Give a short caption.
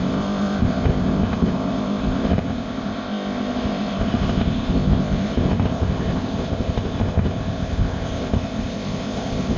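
Kawasaki ZX-6R's inline-four engine running steadily at highway cruising speed, with wind noise over the microphone.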